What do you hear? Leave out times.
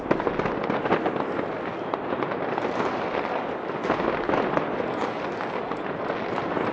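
Fireworks going off all around: a dense, continuous crackle of many bangs and pops.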